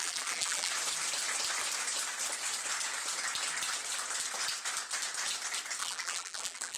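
Audience applause: a roomful of people clapping steadily together.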